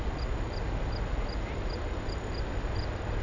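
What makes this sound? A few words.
insect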